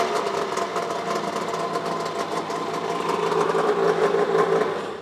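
1997 Tigershark Montego Deluxe jet ski's two-stroke engine idling steadily, then winding down and stopping near the end.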